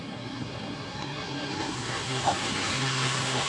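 Engine of a motor vehicle passing on the street: a steady low hum with road hiss that grows louder through the second half, then starts to fade.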